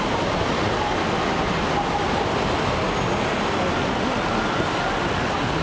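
Steady road and traffic noise from a car driving in heavy city traffic: a dense, even noise with no distinct events.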